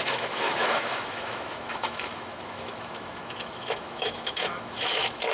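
Datsun B210 rear axle housing being shifted under the car: rubbing and scraping, then a few sharp clicks, with the loudest rasping scrapes near the end as the axle moves.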